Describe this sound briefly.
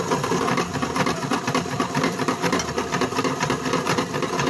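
Electric meat grinder switched on and running.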